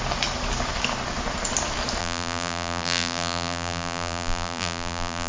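Potato pinwheels deep-frying in a pan of hot oil: a soft, steady sizzle with scattered small pops and crackles.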